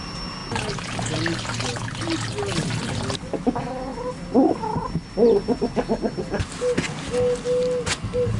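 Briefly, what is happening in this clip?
Domestic chickens clucking, hens with a rooster among them.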